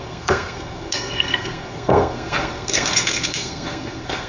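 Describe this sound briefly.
Metal spoon clinking and scraping against a glass mixing bowl and metal pancake ring molds as thick batter is spooned into the molds. There are several separate light clinks and knocks.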